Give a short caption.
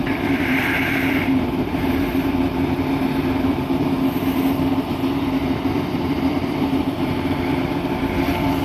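JNR 115 series electric train standing at a platform, its onboard equipment humming steadily with two steady low tones.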